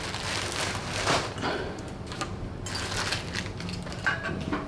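Handling noise as dishwasher installation parts and their packaging are picked up and set down: light rustling, one sharp knock about a second in, then a few small clicks and a soft thump.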